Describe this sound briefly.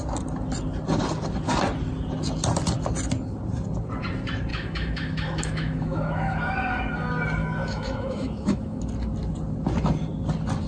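Small precision screwdriver clicking and scraping as it turns out tiny screws from a toy drone's plastic body, with several drawn-out animal calls in the background.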